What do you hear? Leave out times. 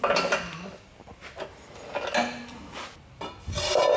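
Steel parts clanking and scraping as the seed disc opener blade is taken off a John Deere MaxEmerge XP planter row unit.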